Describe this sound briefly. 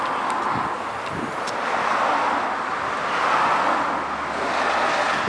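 Wind buffeting the microphone.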